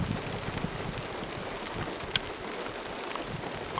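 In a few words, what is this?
rain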